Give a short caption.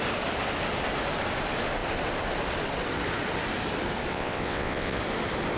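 Steady rush of water spilling over a dam spillway.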